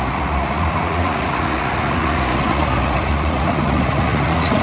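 Road traffic: a motor vehicle's engine running steadily low, growing a little louder about two seconds in, over general street noise.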